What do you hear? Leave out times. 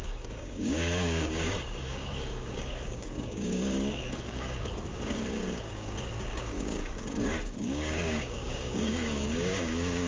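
KTM 200 XC-W two-stroke single-cylinder dirt bike engine under hard throttle, its pitch climbing and dropping again and again as the rider opens and closes the throttle.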